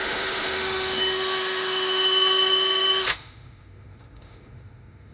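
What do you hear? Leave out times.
Small electric power tool motor running steadily with a high whine.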